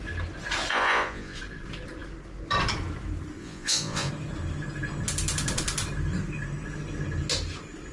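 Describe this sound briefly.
Pots and utensils knocking on a gas cooker.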